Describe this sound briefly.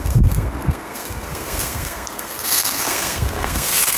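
Footsteps and rustling as someone walks through dense shrubs and spruce undergrowth, twigs and branches brushing and crackling, with low bumps on the microphone.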